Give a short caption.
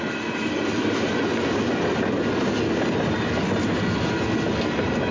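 Covered coil cars of a heavy 100-car freight train rolling past close by: a steady loud noise of steel wheels running on the rails.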